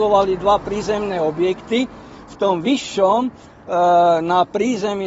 Pri Lacinke
Unedited recording of a talk about local neighbourhood.